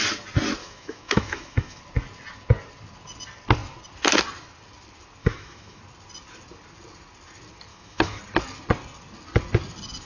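Computer keyboard keys and mouse buttons clicking: single clicks spread out, then a quick run of key presses in the last few seconds as a word is typed. A short breathy hiss comes near the start and again about four seconds in.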